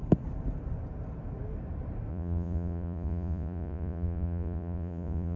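Steady low road and engine rumble inside a moving car's cabin, with a single sharp click a little under half a second in.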